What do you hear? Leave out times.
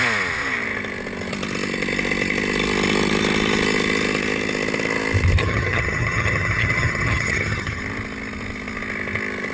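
Stihl chainsaw idling.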